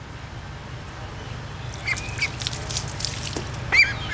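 Young domestic duck giving two high, squeaky calls, one about two seconds in and one near the end, with a few short clicks in between over a steady low hum.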